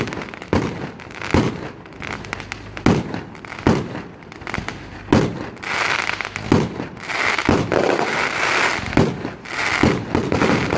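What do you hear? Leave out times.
Fireworks display.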